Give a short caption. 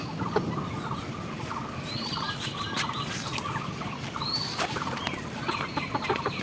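Domestic chickens clucking, with a few short knocks and scrapes of a hoe digging into soil.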